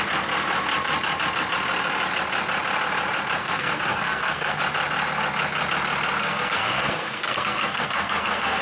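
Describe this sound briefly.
Lifted diesel pickup truck engine running as the truck rolls slowly past, with three brief sharp sounds scattered through.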